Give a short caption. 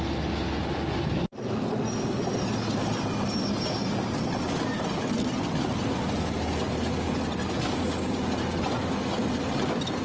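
Steady engine and road noise heard from inside a moving bus, with the sound of the open side window.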